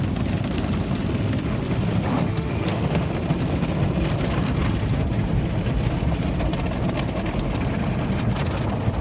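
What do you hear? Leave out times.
Automatic car wash heard from inside the car: a steady rumble of spraying water and machinery.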